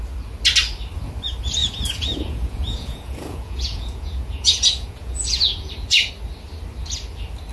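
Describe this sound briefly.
Eurasian tree sparrows chirping: many short, sharp chirps at irregular intervals, some overlapping, over a faint low background rumble.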